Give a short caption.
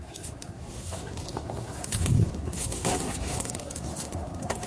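Footsteps crunching through crusted snow and dry brush.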